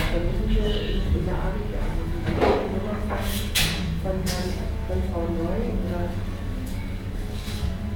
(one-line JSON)
{"title": "Markcafe, Templin, Deutschland - cafe ambience", "date": "2016-11-19 14:30:00", "description": "Templin, Marktcafe ambience before christmas\n(Sony PCM D50, OKM2)", "latitude": "53.12", "longitude": "13.50", "altitude": "62", "timezone": "GMT+1"}